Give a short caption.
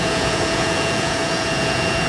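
Pressure washer running steadily while its wand sprays water into a car's engine bay: a continuous hiss with a faint steady tone in it.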